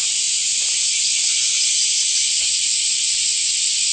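Steady, loud high-pitched hiss that does not change.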